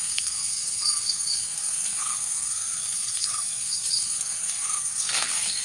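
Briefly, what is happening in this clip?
Outdoor ambience: a steady high-pitched drone of insects, with series of short bird chirps repeating over it.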